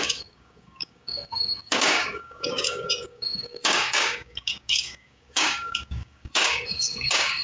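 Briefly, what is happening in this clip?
Small glass bottles clinking and knocking as they are lifted off the metal rack of a vial washer and set down on a stainless steel table: a dozen or so sharp, irregular clinks, some with a brief ring.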